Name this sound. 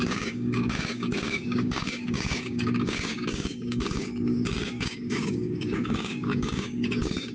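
metal tools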